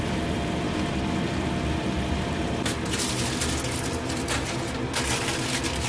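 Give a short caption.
Pork belly and daikon simmering in broth in a pan, a steady bubbling hiss.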